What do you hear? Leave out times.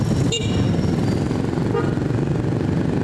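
Motor scooter engine running steadily under way in traffic, heard from on board with road and wind noise.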